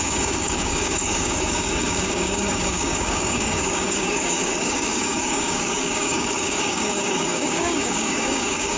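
Gas wok burner fed from an LPG cylinder burning with a steady hiss while an egg fries and sizzles in the wok. A low rumble underneath fades about four seconds in.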